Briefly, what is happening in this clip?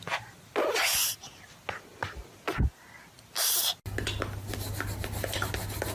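A toddler making beatbox-style mouth sounds: sharp pops and short spitting hiss bursts with pauses between them.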